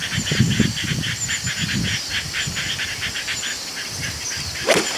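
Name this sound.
golf club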